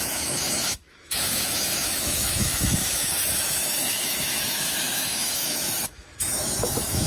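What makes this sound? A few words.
aerosol spray can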